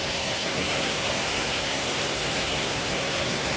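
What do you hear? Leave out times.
Angle grinder with a thin cutoff wheel cutting a groove into cast iron: a steady motor whine with a hiss of abrasive cutting, the pitch sagging briefly a few times as the wheel bites. The crack in the cast iron vise body is being opened into a slot so that bronze braze can flow down into it.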